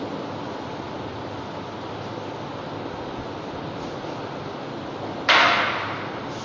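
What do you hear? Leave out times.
A chalkboard being wiped with a duster: a soft, even rubbing.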